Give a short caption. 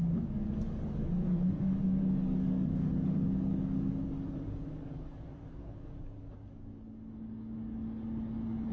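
Ferrari 458 Italia's V8 engine heard from inside the cabin.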